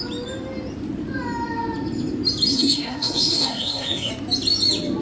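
Birds chirping in a dense, rapid run of quick high arched chirps that starts about halfway through and stops near the end, over a low murmur of distant voices.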